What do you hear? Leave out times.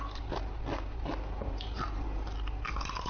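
Thin sheets of ice being bitten and chewed: rapid, brittle cracking and crunching.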